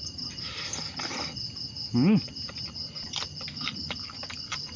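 Night insects chirping in a steady, high, evenly pulsing trill. A man's short voiced sound comes about two seconds in, and a few faint clicks follow.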